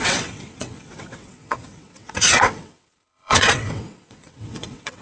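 A steel spoon stirring thick yogurt mixed with green chutney in a steel bowl: quiet wet scrapes and light clicks of spoon against bowl, loudest in two strokes about halfway through with a brief total silence between them.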